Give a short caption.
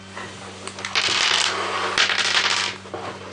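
A screwdriver and hands clicking, tapping and scraping on the plastic case of a Comfort Zone CZ442WM ceramic heater as it is pried open, with small sharp clinks throughout.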